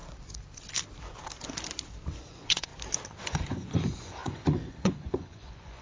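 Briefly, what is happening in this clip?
Kayak paddling: the paddle blades dip and splash with water dripping off them, and now and then the paddle knocks sharply against the plastic hull.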